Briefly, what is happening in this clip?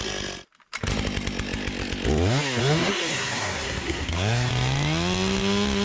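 Stihl MS 261 chainsaw cutting a round off a log at full throttle, its engine speed dipping briefly several times under load.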